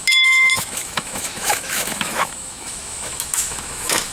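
A short, loud pitched tone near the start, then scattered clicks and light knocks as a folding camp side table's tabletop panel and legs are unfolded and set up.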